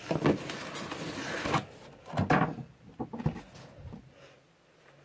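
Cardboard doll box being handled and turned around on a hard surface: rustling and scraping, with two sharp knocks about half a second and two seconds in, then a few light taps before it goes quiet.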